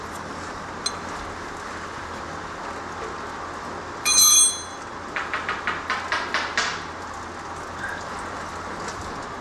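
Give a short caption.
A cordless impact wrench.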